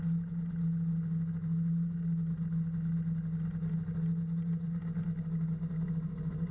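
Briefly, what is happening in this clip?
Ultralight flying boat's engine running steadily as the craft taxis across the water: an even, loud, low drone with no change in pitch.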